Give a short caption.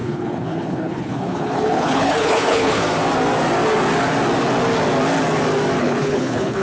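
A field of IMCA Modified dirt-track race cars' V8 engines at full throttle.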